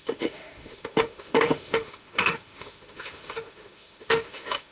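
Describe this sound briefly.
Sheet-metal parts of a Johnson Model D fare box being wiggled and worked by hand as an inspection door is angled against its lever mechanism.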